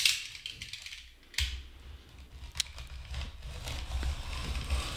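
Utility knife slitting the packing tape on a cardboard shipping box: a few short scraping strokes, then a longer, steadier cut near the end, with low bumps of the box being handled.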